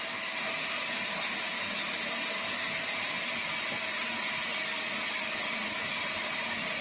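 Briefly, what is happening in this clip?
Vienta Flexie Tritan food processor running steadily, its plastic dough blade kneading flour, water and oil into donut dough. The motor keeps an even hum.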